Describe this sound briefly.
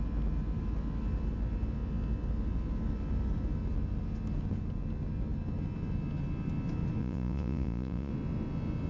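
Airbus A320's jet engines at takeoff thrust, heard from inside the cabin over the wing.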